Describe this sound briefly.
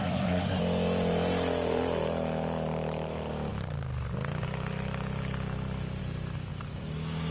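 Can-Am Renegade 800's V-twin engine revving up and easing off over and over as the four-wheeler spins its rear wheels drifting in snow in two-wheel drive.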